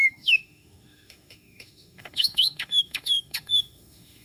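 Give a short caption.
Greater green leafbird (cucak ijo) singing.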